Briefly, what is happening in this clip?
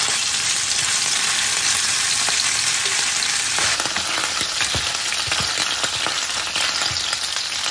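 Shrimp pieces sizzling in hot oil in a nonstick frying pan as they are stir-fried, a steady frying hiss with a few brief taps of the utensils.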